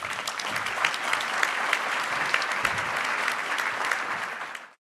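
Audience applauding, a dense patter of many hands clapping that cuts off abruptly about four and a half seconds in.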